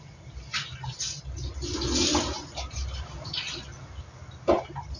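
Washing dishes at a stainless-steel sink: water from the tap splashing in short bursts, the strongest about two seconds in. A sharp knock of dishware against the sink near the end.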